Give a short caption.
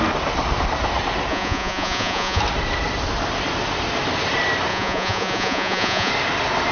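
Heavy diesel earthmoving machinery working rock: the engine of a large hydraulic excavator, a Liebherr R992 among them, runs steadily under load amid rock and steel clatter.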